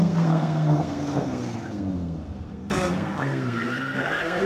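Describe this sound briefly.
Peugeot 106 rally car's engine being driven hard.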